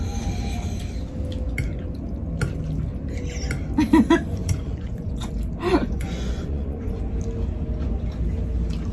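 Close-miked eating sounds from people eating noodles: chewing and wet mouth noises with faint soft clicks. There are two short, louder mouth sounds, about four and five and a half seconds in.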